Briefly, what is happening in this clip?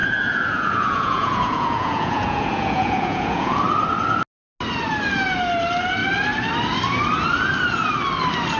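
Police vehicle sirens wailing, the pitch sweeping slowly up and down.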